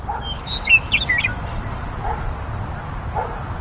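Background meadow ambience of chirping crickets: short high chirps repeating every half second to a second, with a brief flurry of lower chirps about a second in.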